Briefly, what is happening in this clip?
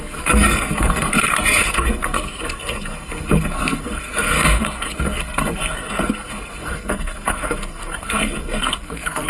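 Water splashing and gurgling irregularly against the hull of a small lateen-rigged sailing dinghy under way, over a low steady rumble.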